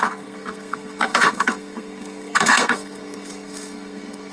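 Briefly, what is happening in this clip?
Gloved hands working mouldable plastic over the aluminium body of a smog pump: irregular soft rustles, taps and clicks as the casing is turned and handled.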